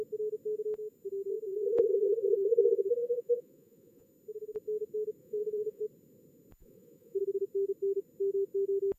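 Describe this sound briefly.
Simulated contest Morse code (CW) from a logging program's practice mode: fast keyed tones at several different pitches between about 300 and 550 Hz, with signals sometimes overlapping, over a steady band of filtered receiver hiss.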